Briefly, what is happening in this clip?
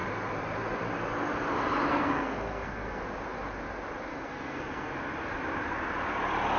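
A motorcycle, like a Honda Transalp, passes close by going the other way.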